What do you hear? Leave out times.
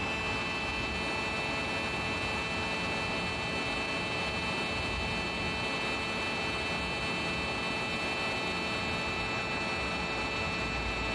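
Electric heat gun running steadily: a steady fan hum with a fixed whine. It is heating solder-seal butt connectors on spliced wires to melt their solder rings and shrink the tubing.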